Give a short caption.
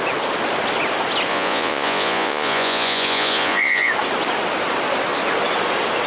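Common babblers calling.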